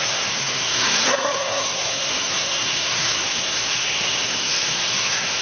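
Steady rush of water circulating in a koi pond, with splashing near the start and again about half a second in as a large plastic tub is dipped into the water, and a short high whine just after the second splash.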